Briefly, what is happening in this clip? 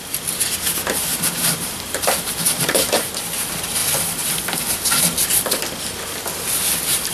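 Wet Thermix chimney insulation being packed and scraped into the gap around a stainless-steel stovepipe with a wooden paint stirrer and gloved hands: a steady gritty scraping with many small taps and clicks.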